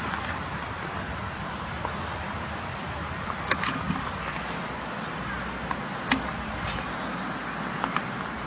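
Outdoor ambience: faint insects trilling steadily over a low background rumble, with a few short clicks about three and a half and six seconds in.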